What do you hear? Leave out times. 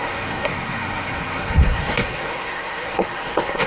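Kraft cardstock box being handled and turned in the hands: scattered light taps and rustles of card.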